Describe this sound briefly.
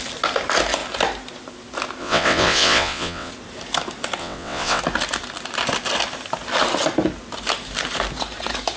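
Foil wrappers of 2020 Panini Select Baseball card packs being handled and torn open by hand, crinkling and crackling in repeated bouts.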